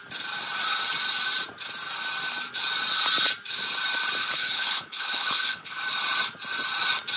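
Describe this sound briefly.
Wood lathe running with a steady whine while a turning tool cuts the spinning wood in short repeated passes.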